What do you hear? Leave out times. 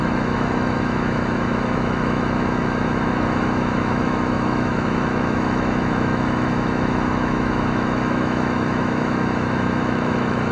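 An engine idling steadily at an even speed, without revving, throughout.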